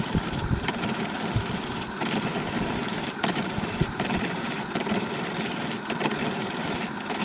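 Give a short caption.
Wood lathe starting up and spinning a glued-up segmented blank of red and yellow wood, with a turning tool cutting into it: a loud, continuous rough cutting noise over the motor's running, with frequent sharp knocks as the tool bites.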